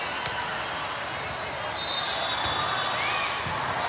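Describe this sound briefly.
Indoor volleyball being played in a large, echoing hall: ball contacts over steady chatter and calls from players and spectators.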